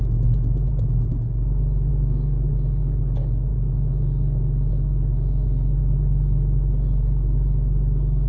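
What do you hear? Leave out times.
Steady low rumble, with faint scrapes and taps of a brush and palette knife working texture paste on canvas.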